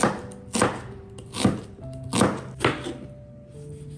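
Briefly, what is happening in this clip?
A small electric mini food chopper runs in two pulses.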